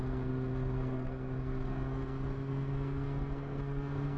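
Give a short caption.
Honda CB400 Super Four's inline-four running through a Yoshimura slip-on exhaust, under way with its note rising slowly and steadily.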